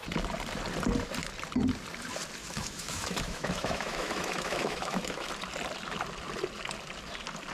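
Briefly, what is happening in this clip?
A dog barking in short, rapid bursts several times.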